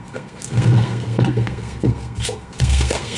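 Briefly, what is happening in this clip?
Plastic takeout bowls, lids and plates clattering as they are unpacked and set down on a table, mixed with cutlery clinks and the crinkling of plastic wrappers and bags.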